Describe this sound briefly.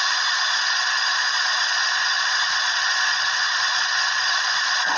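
Dapol Terrier model steam locomotive's Howes sound decoder playing steam sounds through its small speaker: a steady steam hiss.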